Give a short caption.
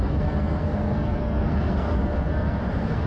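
Wind buffeting the microphone with a steady low rumble, over the wash of water.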